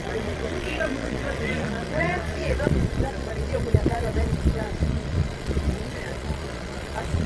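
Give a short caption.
People talking over a steady low engine hum.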